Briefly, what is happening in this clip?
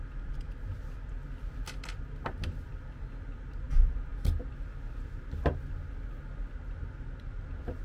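Scattered clicks and light knocks of a screwdriver and small metal parts being handled as a bed linear actuator's electric motor is taken apart by hand, over a steady low hum.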